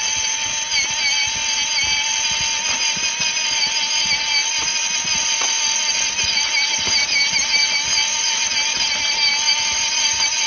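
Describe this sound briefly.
MN99A RC rock crawler's electric motor and gearbox whining steadily as it drives, a high-pitched drivetrain whine that wavers slightly with speed.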